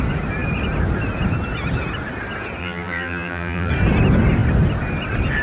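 A large flock of shorebirds calling continuously, many short chattering calls overlapping, over a low uneven rumble that swells about three and a half seconds in.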